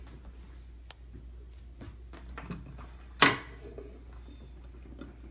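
Dishware on a stone countertop: light scattered clicks and taps, and one louder clink with a short ring about three and a half seconds in, as a plate or glass is set down.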